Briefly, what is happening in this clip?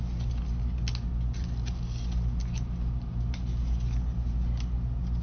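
Trading cards being handled, with soft scattered clicks and rustles of card stock, over a steady low hum.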